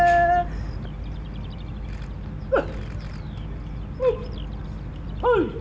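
A long, steady held call that stops about half a second in, then four short cries that each drop sharply in pitch, the last one the loudest, voiced during a Māori wero challenge as the leaf token is laid down and taken up.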